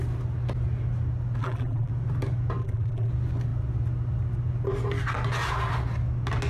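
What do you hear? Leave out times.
A plastic bench scraper and hands knocking and scraping on a wooden counter while dough is divided and shaped.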